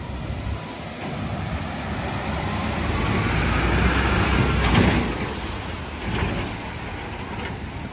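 Diesel engine of a flatbed recovery truck driving through a flooded ford, with water surging and splashing around its wheels. It grows louder as it passes close, loudest about three and a half to four and a half seconds in, then fades as it moves away.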